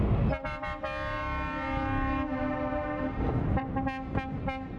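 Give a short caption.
Lorry air horns sounding as heavy tractor units drive past, over the low rumble of their diesel engines.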